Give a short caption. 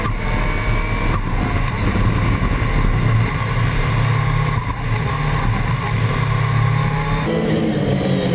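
Dacia Duster No Limit race car's engine at full throttle.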